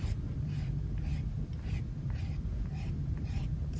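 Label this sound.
pottery rib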